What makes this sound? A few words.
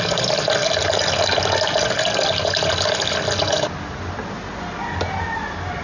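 water tap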